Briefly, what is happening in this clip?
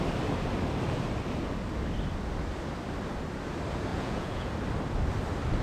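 Ocean surf washing against the shore, a steady rush of breaking water with wind buffeting the microphone.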